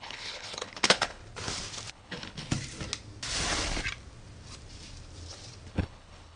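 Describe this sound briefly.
Security camera boxes being unboxed.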